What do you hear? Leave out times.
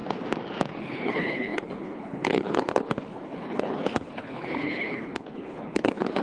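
Aerial fireworks display: rapid bangs and crackling from bursting shells.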